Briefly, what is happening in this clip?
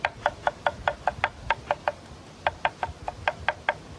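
Meat cleaver chopping on a wooden cutting board.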